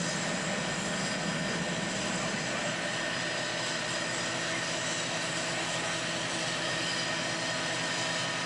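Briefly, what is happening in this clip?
A steady engine drone, like a vehicle idling, holding one constant pitch with a low hum under it.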